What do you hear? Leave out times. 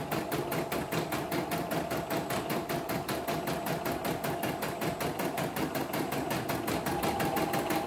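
CNY E960 portable embroidery machine stitching a design, its needle working in a rapid, even rhythm over the motor's hum.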